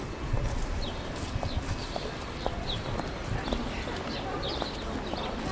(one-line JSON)
{"title": "Rynek Kosciuszki, Bialystok, Poland - main square ambience", "date": "2013-05-24 09:37:00", "latitude": "53.13", "longitude": "23.16", "altitude": "141", "timezone": "Europe/Warsaw"}